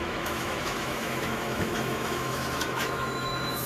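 Photocopier running through a copy, a steady mechanical hum with a few light clicks, as the sheet feeds out into the output tray near the end.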